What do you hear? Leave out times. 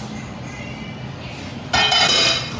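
Kitchenware being handled.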